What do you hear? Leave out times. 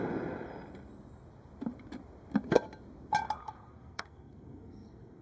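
Vintage Primus pressure stove burning with a steady roar while heating water for coffee.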